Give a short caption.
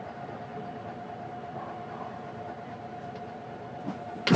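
Steady hum of a city bus idling, heard from inside.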